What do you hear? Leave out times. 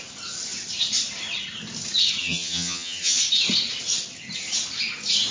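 Dry mixed grain being poured and swept by hand off a metal tray into a plastic bucket. The seeds hiss and rattle in repeated uneven bursts.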